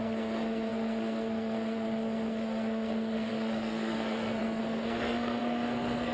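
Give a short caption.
E-flite Apprentice RC trainer plane's electric motor and propeller running in flight, a steady hum with overtones over rushing airflow noise.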